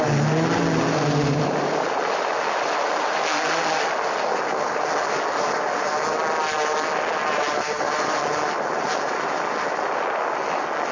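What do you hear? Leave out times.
DJI Inspire 1 quadcopter's rotors whining in flight, picked up by a camera slung right under the drone, with a rushing hiss of air.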